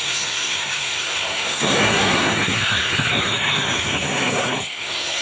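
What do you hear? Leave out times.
Angle grinder cutting steel rebar, its high whine running over the harsh grinding noise.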